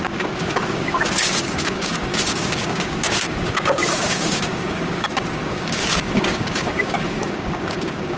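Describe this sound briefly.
Kitchen prep clatter: stainless steel bowls, utensils and packages knocked and set down on a wooden counter, with scattered sharp clicks.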